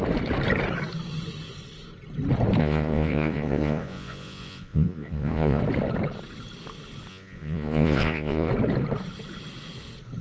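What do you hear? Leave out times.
Scuba diver breathing through a regulator underwater: a hissing inhale.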